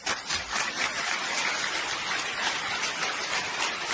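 Audience applauding: a few separate claps about a quarter second in quickly thicken into steady applause.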